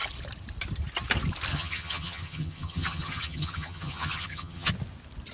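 Water pouring into a stainless steel bowl of holy basil leaves, then hands swishing the wet leaves around in the water with repeated small splashes.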